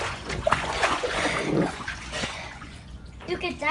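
Water splashing as a child thrashes his arms face-down in the shallow water of an inflatable paddling pool. The splashing dies down after about two and a half seconds.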